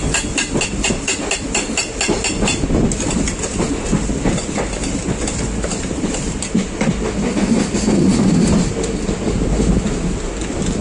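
Steel spoon rattling rhythmically inside a steel tin, about five strokes a second, as puffed rice is tossed and mixed for jhalmuri; it stops about three seconds in. Under it runs the steady noise of a moving train carriage, with a louder low rumble about seven and a half to eight and a half seconds in.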